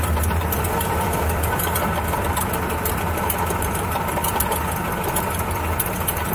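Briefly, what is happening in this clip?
Aeronca Champ's light-aircraft piston engine and propeller running steadily in low flight.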